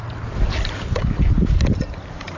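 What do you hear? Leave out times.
Low, uneven rumble of wind and water on the microphone.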